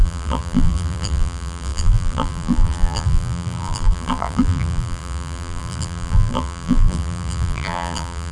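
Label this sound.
computer mouse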